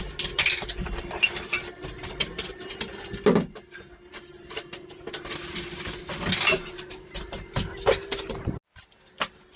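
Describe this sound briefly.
Scattered clicks, knocks and a few louder thuds of hand work on drywall.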